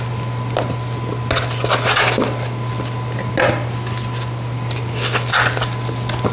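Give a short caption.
Raw ground turkey being tipped and scraped out of a white tray into a stainless steel mixing bowl: scattered soft knocks, scrapes and plops.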